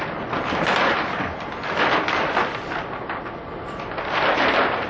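Large sheet of clear plastic film rustling and crinkling as it is lifted and pulled away, swelling louder several times as it is moved.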